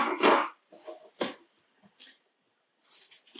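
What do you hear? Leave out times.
Scissors cutting through coarse hessian fabric: a string of separate crunchy snips and rasps with short pauses between them.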